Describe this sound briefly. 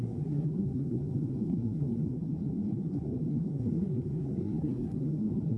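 Boeing 777-300ER's GE90-115B engines running at climb power, heard from inside the cabin as a steady, deep roar with rushing air, plus a faint steady whine above it.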